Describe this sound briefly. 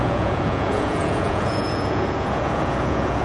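ScotRail High Speed Train (Class 43 diesel power car) running as it moves slowly along the platform: a steady low diesel hum under loud, even rumble and rail noise.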